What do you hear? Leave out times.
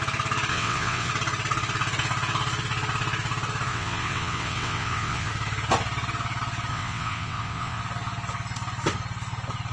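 Milk squirting by hand from a cow's teats into a small steel pot, a hissing spray, over a steady low engine-like hum, with a few sharp clicks.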